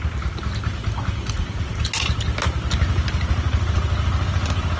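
A small engine idling steadily, a low pulsing hum, with two sharp clicks about two seconds in, half a second apart.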